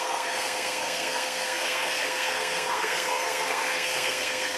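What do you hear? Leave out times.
2B 18-litre wet and dry shop vacuum running steadily, its hose nozzle sucking dust out of an angle grinder, with one steady tone over the rush of air.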